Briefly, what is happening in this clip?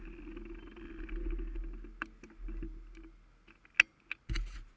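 Honda CB500F parallel-twin engine running as the motorcycle rolls slowly through traffic.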